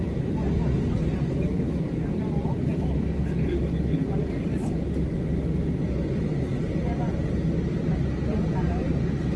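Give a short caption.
Boeing 787 Dreamliner's jet engines at taxi power, a steady low rumble heard through terminal window glass.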